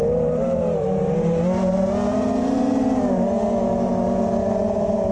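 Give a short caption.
Brushless motors and three-blade 5-inch props of an FPV racing quadcopter (EMAX ECO II 2306 1900KV on 4S) whining in flight, heard from the onboard camera.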